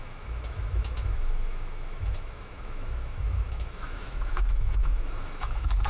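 Computer mouse and keyboard clicks: a few faint, scattered clicks over a low, steady rumble.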